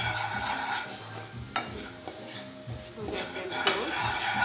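Spatula scraping and stirring dry spice powder roasting in a nonstick frying pan, in two spells: one over about the first second and one from about three seconds in, with a sharp knock in between.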